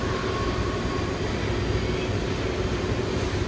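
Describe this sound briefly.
Vacuum-forming thermoformer running with a steady rumble and hum.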